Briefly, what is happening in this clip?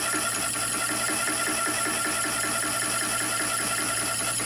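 Chinese mini lathe running with its spindle at about 315 rpm, a steady motor and gear whine with a fast, even pulse, as a 2 mm HSS slitting saw in the chuck cuts a cross slot in a brass bar.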